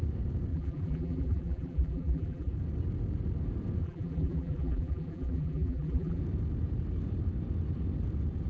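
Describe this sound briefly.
Jet airliner cabin noise in flight: a steady, deep rumble of the engines and airflow heard from a window seat over the wing, with a faint steady hum above it.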